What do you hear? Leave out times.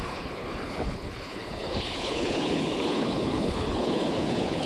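Surf washing and breaking around the shallows, with wind buffeting the microphone.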